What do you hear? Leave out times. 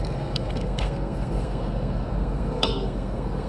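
Steady low rumble of wind on the phone's microphone, with scattered sharp clicks from handling the fishing rod and reel.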